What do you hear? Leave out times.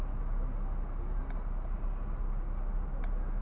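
Mercedes-Benz coach's diesel engine rumbling steadily as the bus creeps forward at low speed, with voices of people around it.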